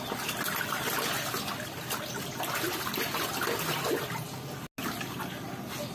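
Water trickling and splashing steadily in a tarpaulin catfish pond, with small splashy ticks. It cuts out for an instant about five seconds in.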